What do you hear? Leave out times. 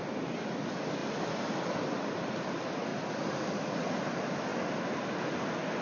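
Ocean surf washing onto a beach.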